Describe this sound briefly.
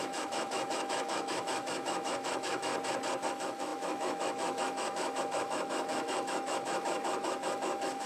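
Metal lathe running under load, its tool taking a rough turning cut along a cast-iron engine column: a steady high whine over a fast, even clatter.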